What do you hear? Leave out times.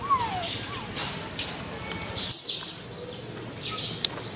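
Outdoor ambience.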